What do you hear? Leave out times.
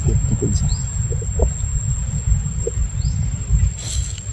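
Outdoor forest ambience: a steady low rumble on the microphone.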